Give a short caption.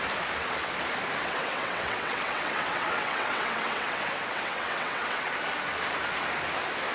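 Large concert audience applauding, a dense, even clapping that holds steady throughout.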